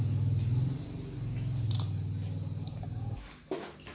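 A steady low engine hum, like a motor vehicle running nearby, that cuts off about three and a half seconds in, followed by a couple of light clicks.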